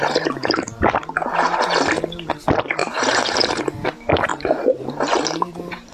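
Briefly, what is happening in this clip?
Close-up slurping of a seed-filled drink through a glass drinking straw: repeated wet sucking draws with sharp clicks between them.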